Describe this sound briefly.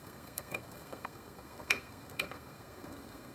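Scattered light clicks and taps from tools at work on a tube amplifier's metal chassis while wires are desoldered.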